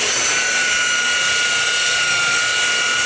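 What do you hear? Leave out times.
Corded electric rotary polisher with a wool buffing pad running steadily against car paint, a constant high motor whine with the hiss of the pad, as it buffs sprayed vandal paint off the finish.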